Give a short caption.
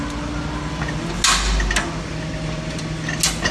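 Sharp metallic clicks from the push-and-turn gas control knobs of a stainless steel taco cart's burners as they are worked to light the flame.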